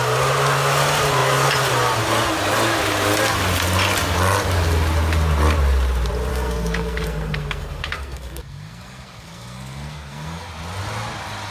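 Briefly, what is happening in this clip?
UAZ-469 off-roader's engine revving and labouring as it drives past close by through forest undergrowth, with sharp cracks and knocks from snapping branches and debris under its tyres.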